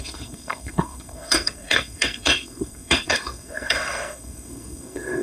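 Metal fork and spoon clicking against a ceramic plate while picking up silkworm pupae: a quick run of about six light clinks, then a short scrape.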